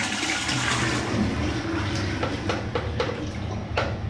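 Toilet flushing: a rush of water, strongest in the first second or two and then easing, with a few short knocks after.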